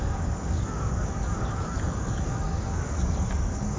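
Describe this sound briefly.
Crows cawing on and off over a steady, high-pitched cicada drone, with a low rumble underneath.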